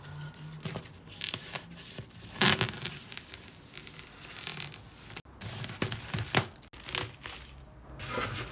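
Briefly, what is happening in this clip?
Wrapping being torn and crumpled off new car tyres: irregular rips and crinkling.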